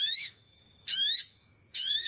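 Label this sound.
sunbird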